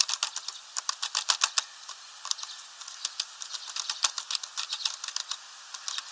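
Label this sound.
tapping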